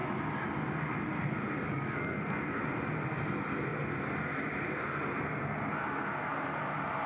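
Recorded jet engine noise of a Royal Navy Phantom running steadily at high power, played loud over a museum exhibit's loudspeakers as part of a simulated catapult launch.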